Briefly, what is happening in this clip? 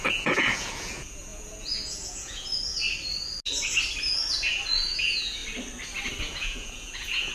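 A chorus of forest birds calling together: many short, high chirping calls repeating over one another.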